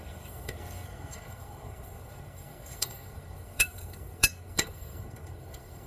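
Metal serving spoon clinking against a steel pot and plates while pasta is dished up: four sharp clinks in the second half, the loudest ringing briefly.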